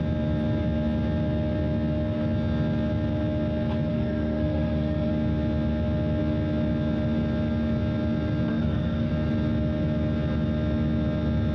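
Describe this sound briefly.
Boeing 737's CFM56-7B turbofan engines at takeoff power, heard inside the passenger cabin as the jet lifts off and climbs: a steady rushing noise with several steady humming tones.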